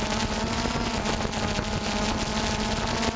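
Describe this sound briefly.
Quadcopter drone's electric motors and propellers running, a steady buzzing hum whose pitch wavers slightly as the craft flies.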